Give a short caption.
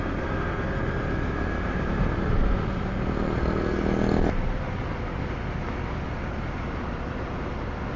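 Motorcycle engine running under way, its pitch rising as it accelerates early on.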